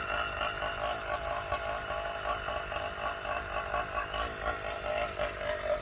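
80cc two-stroke motorized-bicycle engine idling through an aftermarket exhaust pipe, with a lumpy, panting idle that pulses several times a second.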